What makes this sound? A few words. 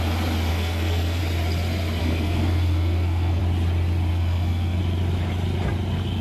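truck engine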